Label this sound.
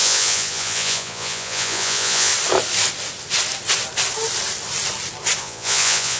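straw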